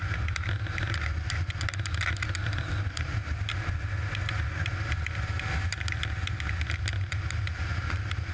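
Snowmobile engine running steadily while the machine travels over snow, heard up close from the machine itself, with frequent short sharp clicks and rattles throughout.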